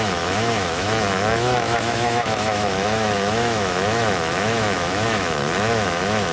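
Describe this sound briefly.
Old chainsaw at full throttle rip-cutting hard marsawa batu timber lengthwise, its engine note wavering up and down as the bar works through the dense wood.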